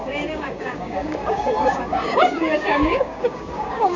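People talking, several voices chattering, some overlapping.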